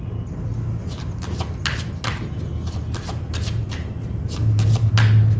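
A deck of oracle cards being shuffled by hand: a run of quick, irregular card snaps and flicks starting about half a second in.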